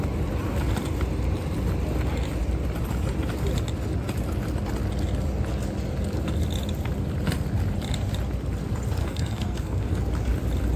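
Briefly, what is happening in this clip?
Folding wagon's wheels rolling along a concrete sidewalk: a steady rumble with faint rattling ticks.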